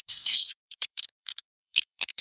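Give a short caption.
Edited swiftlet lure-call recording.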